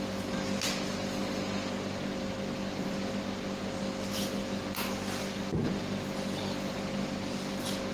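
Steady low machine hum, like a fan or appliance running, with a few light clicks and one dull knock a little before six seconds in.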